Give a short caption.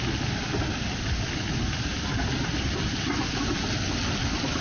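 Running and splashing water from water-park slides and sprayers: a steady noisy rush with a low rumble underneath.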